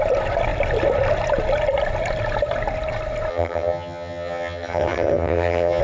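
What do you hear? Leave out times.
Swimming-pool water heard through an underwater camera as a swimmer swims butterfly past.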